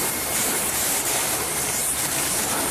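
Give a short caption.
Steady mechanical noise with a hiss from packing-room machinery, including a continuous band sealer sealing a snack bag.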